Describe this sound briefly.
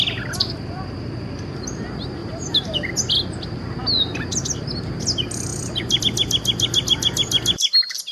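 Birds chirping and trilling in repeated rapid runs of short high notes, over a steady high tone and a low rumble of outdoor noise.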